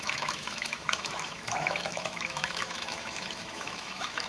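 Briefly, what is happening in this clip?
Water trickling and dripping out of a Bosch front-load washer's drain-pump cleanout into a plastic bag over a bucket: the drum is being drained by hand because the washer will not pump out (E13 code).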